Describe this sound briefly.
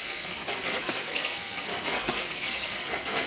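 Automatic multihead combination weigher and bag filling-sealing machine running: a dense, steady clatter of many small clicks over a hiss.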